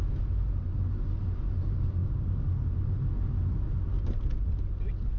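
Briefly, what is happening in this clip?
Steady low rumble of a car driving, engine and tyre noise heard from inside the cabin.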